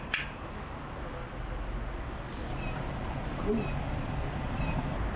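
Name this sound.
metal clinking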